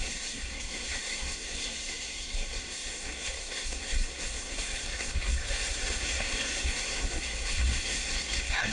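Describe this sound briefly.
Plastic sled sliding fast over packed snow: a continuous scraping hiss of the sled base on the snow with heavy wind rumble on the microphone, and a few louder knocks.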